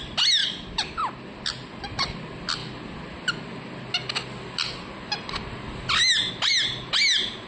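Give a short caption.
Rose-ringed parakeet calling over and over: short, high-pitched squawks that each slide down in pitch.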